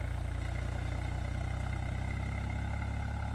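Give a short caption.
Swaraj 735 FE tractor's three-cylinder diesel engine running steadily under load while its cage wheels churn through a flooded paddy field.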